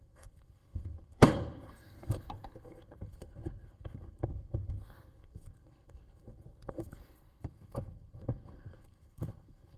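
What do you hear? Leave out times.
Plastic push clips of a 2004 Buick LeSabre's door trim panel popping free as the panel is pried off the door.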